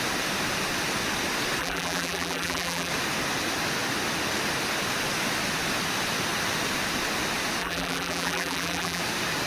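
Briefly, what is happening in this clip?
Brooks River water rushing steadily, an even, unbroken roar.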